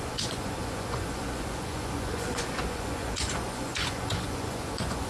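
Computer keyboard being typed on: a handful of separate keystrokes at an uneven, hunt-and-peck pace as an email address is entered.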